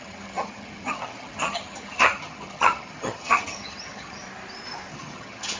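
A macaque giving a run of short, sharp, barking calls, about seven in three seconds and loudest in the middle, then a couple more near the end: angry calls at being watched.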